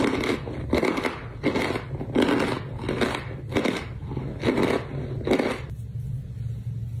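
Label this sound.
chewing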